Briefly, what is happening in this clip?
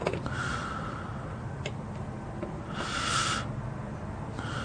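Slow, close breathing.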